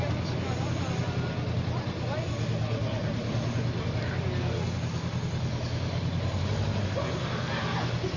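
Honda CB500F's parallel-twin engine running steadily at low revs as the motorcycle rolls at walking pace, with the chatter of people close by.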